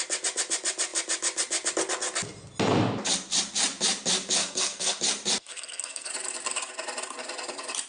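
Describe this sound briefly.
Hand-tool work on a rusty steel axe head on a wooden bench: short runs of fast rhythmic strokes and scraping on the metal.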